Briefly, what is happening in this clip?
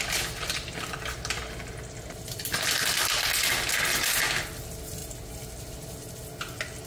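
Clear plastic bag crinkling as shredded chicken is pulled out of it by hand and dropped into a pan. It comes in two spells.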